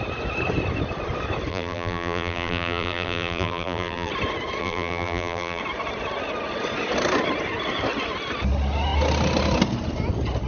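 Battery-powered toy ride-on jeep driving: its small electric drive motors whine with a wavering pitch while its hard plastic wheels rattle over paving stones. A low rumble comes in near the end.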